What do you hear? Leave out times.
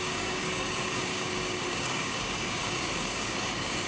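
Steady roar of airflow and engine noise inside the cockpit of a Tornado GR4 in flight, its two RB199 turbofans and cockpit air conditioning giving steady whining tones over the rush.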